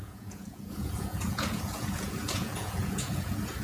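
Low, steady rumble of background room noise with a faint hum and no clear speech.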